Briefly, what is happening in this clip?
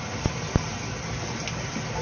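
A hand gently swirling chum salmon eggs in a plastic bucket: a soft, steady wet stirring with a few faint clicks.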